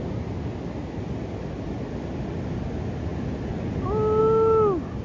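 Heavy ocean surf breaking and washing up the beach, a steady rush. About three and a half seconds in, a single held call of about a second rises over it, steady in pitch and dropping away at the end, and louder than the surf.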